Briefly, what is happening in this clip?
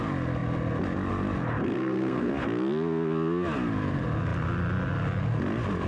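Motocross dirt bike engine being ridden hard, its pitch rising and falling again and again as the rider opens and closes the throttle and shifts gears.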